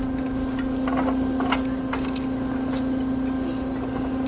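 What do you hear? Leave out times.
Steady engine hum at one unchanging pitch.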